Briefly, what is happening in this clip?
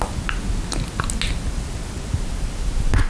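Fingernails and fingertips tapping and scratching close to the microphone: sharp clicks, quick flurries of taps, scratchy passages and a few light clinks, with low rumbles between them.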